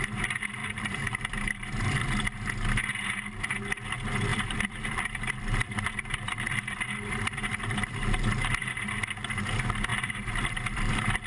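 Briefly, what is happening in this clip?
Onboard engine noise of a winged dirt-track micro sprint car running steadily in a pack of cars, heard from inside the cockpit.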